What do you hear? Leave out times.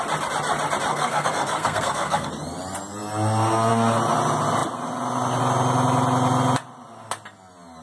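1975 Massey Ferguson 285 tractor's diesel engine: a few faint clicks.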